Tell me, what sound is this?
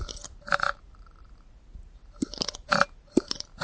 Hand pump oil can squirt 01
Recorded on a Zoom H1n recorder. I squeeze the handle on the oil can and it sputtered oil out.
Spout, Lubricants, Oiler, Grease, Gun, Metal